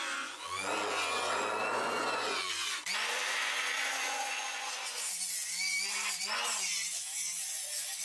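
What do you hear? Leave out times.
Electric power tool running against metal during rust removal. The motor's pitch sags and recovers again and again as the tool is pressed into the work, over a continuous harsh grinding hiss.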